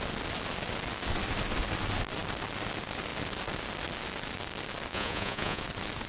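Steady hiss with scattered crackles and a couple of louder pops, a third of a second and about two seconds in: the surface noise of an old film soundtrack carrying no recorded sound.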